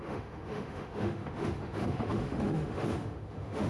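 Rustling and handling of a nylon hiking backpack as it is packed from the top, in a run of short, irregular scrapes and rustles.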